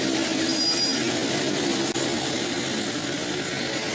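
Steady road-traffic noise: motor vehicle engines running and passing, with a low engine hum that fades out after the first second or so.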